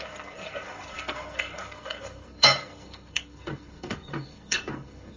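A metal spoon stirring slime ingredients in a glass bowl, with scattered clinks of metal on glass; the loudest clink comes a little under three seconds in.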